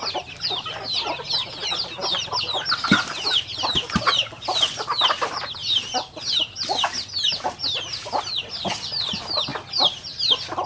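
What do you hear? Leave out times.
A flock of chickens feeding.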